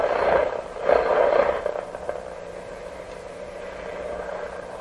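A Canadian Westinghouse 981 valve radio's loudspeaker putting out AM broadcast-band static while the dial is tuned across the band. Two loud swells of noisy signal come in the first two seconds, then it drops to a quieter hiss with a faint steady hum between stations.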